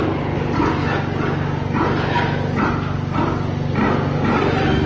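Pigs grunting at irregular intervals over a steady low mechanical hum.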